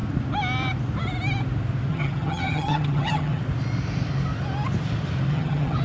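Short, wavering high-pitched calls from long-tailed (crab-eating) macaques, several in quick succession in the first half and a couple more later, over a steady low hum.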